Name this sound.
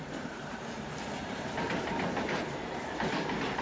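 freight train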